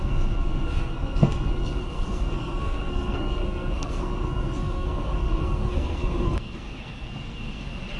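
Dubai Metro train running, heard from inside the carriage: a steady rumble with steady motor whine. About six and a half seconds in, a brief louder knock, then the sound cuts off suddenly to a quieter steady hum.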